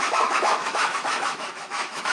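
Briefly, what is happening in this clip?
Hacksaw cutting through an aluminum shower-door bottom track held in a miter box, in quick back-and-forth rasping strokes.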